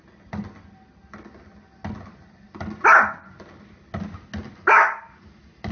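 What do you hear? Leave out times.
Small fluffy dog barking.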